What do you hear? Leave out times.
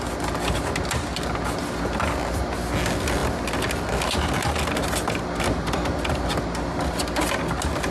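Irregular clicks and knocks of a double-DIN stereo and its dash mounting kit being pushed and shifted in the dash opening while it is lined up.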